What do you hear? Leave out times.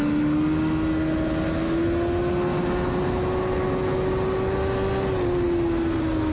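2017 BMW S1000RR inline-four engine with an Akrapovic exhaust, heard onboard through a series of corners.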